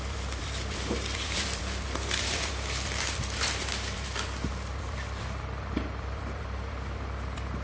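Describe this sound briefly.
Packaging being handled: bubble wrap and plastic rustling and crinkling, with a few sharp knocks as boxes and the cooler are set down on a tile floor.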